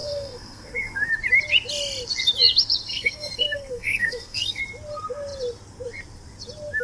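Outdoor birdsong: several birds chirping with quick high gliding notes over a lower call repeated in short groups of notes about every second and a half. The birdsong cuts off suddenly near the end.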